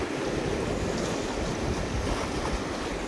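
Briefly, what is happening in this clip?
Small stream in flood, swollen and brown, rushing over stones and rapids in a steady wash of water noise.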